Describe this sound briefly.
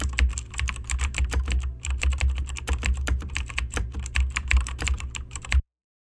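Computer keyboard typing.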